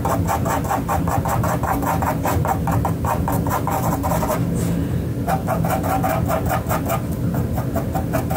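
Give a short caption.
Mechanical pencil scratching faintly on paper in rapid short strokes, sketching fine hair lines, in runs broken by brief pauses.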